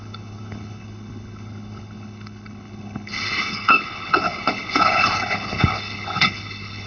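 Liquid nitrogen boiling and sizzling, with crackles and sharp clicks, as an LED light module is lowered into it; it starts suddenly about three seconds in, after a faint steady hum.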